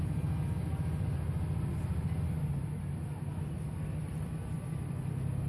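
Scania L94UB city bus's diesel engine running, heard from inside the passenger cabin as a steady low drone.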